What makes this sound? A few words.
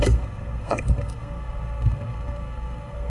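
computer keyboard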